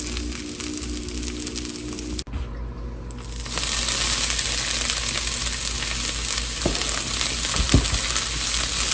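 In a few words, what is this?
frying pan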